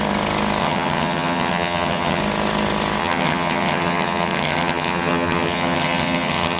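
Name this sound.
string trimmer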